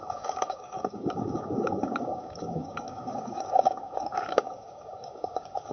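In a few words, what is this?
scuba bubbles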